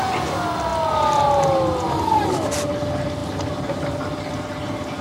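BWD5-40 stainless steel variable-speed booster pump whining as its motor slows, the pitch falling over about two and a half seconds. It then runs on steadily at the lower speed.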